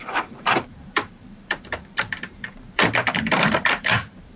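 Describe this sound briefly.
Small neodymium magnetic balls clicking sharply as they snap onto one another, irregularly and many times, with stretches of the balls rubbing and rolling against each other and the table as rows are pushed into place.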